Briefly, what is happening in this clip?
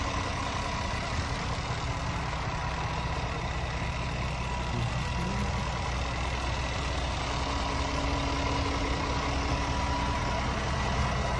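Scania R450 tractor unit's 13-litre inline-six diesel idling steadily.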